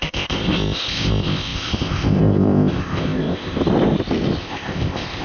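Radio-controlled electric monster truck running over gravel, its motor whining thinly over an uneven low rumble, with a few quick crackles at the very start.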